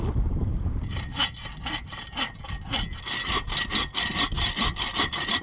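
Hand saw cutting through a log in quick back-and-forth strokes, about four a second, starting about half a second in.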